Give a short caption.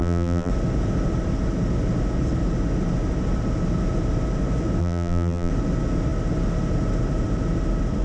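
Tour helicopter in flight, heard from on board: a loud, steady rumble of rotor and engine with constant high-pitched whining tones over it.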